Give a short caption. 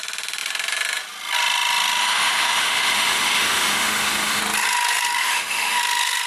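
Benchtop scroll saw cutting a tree outline out of a wooden board: the blade rasps steadily through the wood over the motor's hum.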